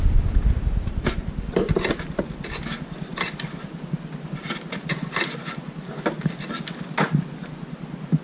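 Scattered light clicks, knocks and rubbing of plastic as an old water pump is worked loose and lifted out of a Saeco Intelia espresso machine's housing.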